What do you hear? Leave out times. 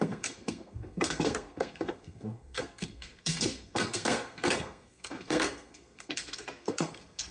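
Mahjong tiles clacking against each other and the table mat as players draw, place and arrange them: a quick, irregular run of sharp clicks and knocks, with voices talking briefly in between.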